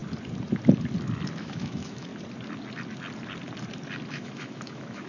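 Mallard ducks feeding, with soft low quacking and the clicking of bills dabbling in the water, and a brief louder low sound about half a second in.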